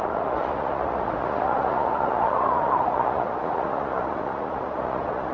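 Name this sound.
noise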